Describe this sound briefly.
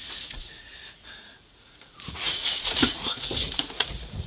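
Handling noise and footsteps: a plastic Nerf Modulus toy blaster is picked up and carried across a wooden floor, with scattered clicks and knocks.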